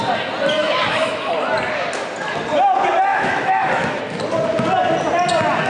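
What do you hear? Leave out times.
Spectators in a gym calling and shouting over one another while a basketball bounces on the hardwood court, with the hall's echo.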